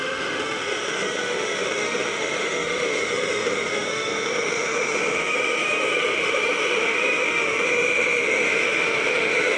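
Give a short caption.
Radio-controlled scale model trucks running steadily with an engine-like sound, its pitch shifting slightly as they move.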